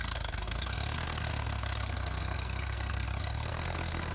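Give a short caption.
Swaraj 855 FE tractor's three-cylinder diesel engine running steadily under load, pulling a fully loaded sand trolley through deep sand.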